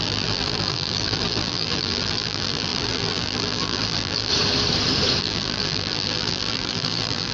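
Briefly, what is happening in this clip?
Steady rushing and trickling of water at a shallow-sea dredging site.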